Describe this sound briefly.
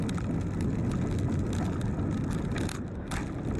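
Mountain bike ridden along a dirt forest trail, heard close up: steady wind buffeting on the microphone and knobby tyres rumbling over the ground, with frequent small rattles and knocks from bumps.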